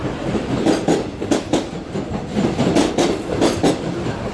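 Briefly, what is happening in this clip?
Seoul Subway Line 4 electric train pulling into a station.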